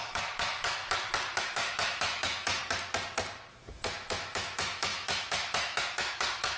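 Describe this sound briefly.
Glass cutter tapping along a freshly scored line in a sheet of mirror glass to run the score before the break.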